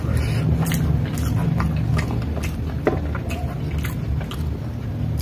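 Close-miked chewing of noodles: wet mouth clicks and smacks. A single sharper click sounds about two and a half seconds in, and a low steady hum runs underneath.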